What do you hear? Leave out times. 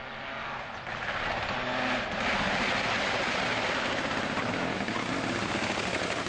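Rally cars passing one after another on a tarmac special stage. Each engine is driven hard, its pitch rising and falling through gear changes, with stretches of tyre noise between the runs.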